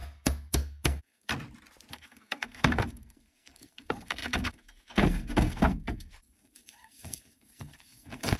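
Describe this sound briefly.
Hand tools striking wood.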